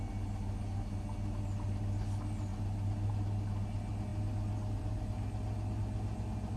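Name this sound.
washing machine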